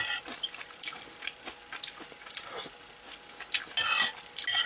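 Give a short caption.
Metal spoon scraping and clinking against a ceramic plate in irregular short strokes, gathering up the last crumbs of hamburger.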